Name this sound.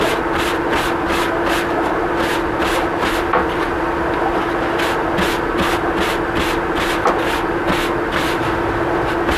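paper towel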